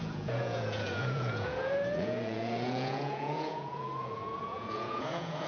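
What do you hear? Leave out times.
Rally car engines revving hard, the pitch rising and dropping through gear changes.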